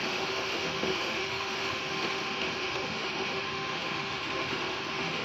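Induction cooktop running under a steel pot of water: a steady whirring hum with an even hiss.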